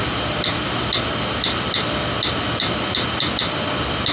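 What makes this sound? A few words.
computer keyboard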